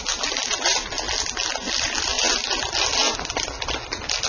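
Clear plastic bag crinkling and rustling as it is pulled and worked open by hand, with sharp snapping clicks scattered through, the loudest about half a second in. The bag is heat-sealed and resists opening.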